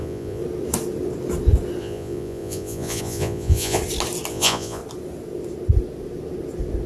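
Paper handling at a desk: a sticker being placed and pressed onto a planner page, with scattered light crinkles and clicks, busiest about halfway through, and a few soft thumps of hands against the desk, over a faint steady hum.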